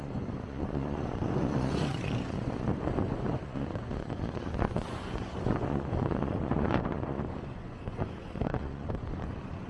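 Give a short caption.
Moving road vehicle's running noise mixed with wind rumbling on the microphone, its loudness rising and falling, with passing traffic on a city road.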